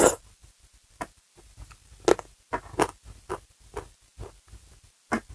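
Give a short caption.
Close-miked chewing of a hand-eaten mouthful of rice and dal, with scattered wet mouth clicks and smacks.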